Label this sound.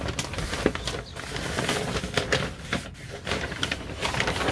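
paper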